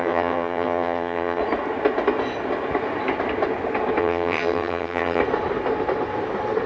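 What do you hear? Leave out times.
Koleje Śląskie EN76 Elf electric multiple unit running past on the line, its wheels rumbling and clicking on the rails.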